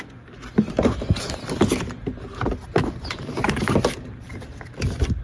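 Irregular knocks and clicks, roughly one a second with the sharpest a little after two and a half seconds in: a wire being fed back through a car's interior trim and floor panels.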